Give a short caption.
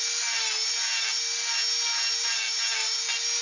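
Dremel rotary tool running at high speed with a steady high whine, its bit grinding into the wood of a carved dummy head with scratchy contact noise.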